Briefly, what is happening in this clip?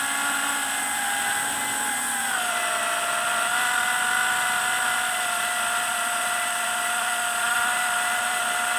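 FPV quadcopter's brushless motors and propellers whining steadily, heard from on board.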